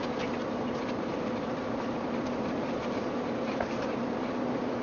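Small wooden squares being set by hand onto a board, a few light clicks of wood on wood, one sharper click about two-thirds of the way through, over a steady low hum.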